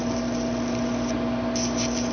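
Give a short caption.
High-voltage arc drawn from a 1940s RCA flyback transformer on a homemade 2N3055 driver, sizzling in three bursts with a high, wavering whine. A steady low hum runs underneath.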